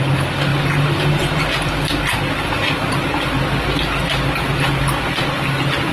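Close-mouthed eating sounds: a person chewing a hand-fed mouthful of pecel sweet potato leaves, with irregular sharp lip-smacks and clicks about one or two a second over a steady low hum.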